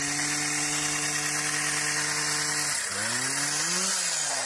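Motor of a pole-mounted vibrating olive harvester running at high speed, its drone holding steady, dropping briefly about three seconds in, then speeding up again and winding down near the end.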